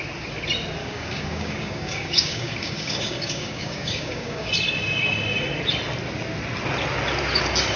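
A wooden spoon works tomato purée through a stainless mesh strainer, making soft wet scraping, over steady low background noise. Faint bird chirps come now and then, the clearest about halfway through.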